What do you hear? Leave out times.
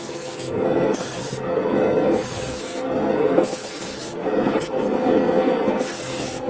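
Electric disc sander running with a steady hum while a small piece of pallet wood is pressed against the abrasive disc.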